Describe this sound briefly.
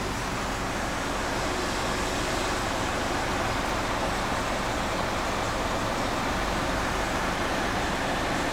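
A few sharp clicks and knocks.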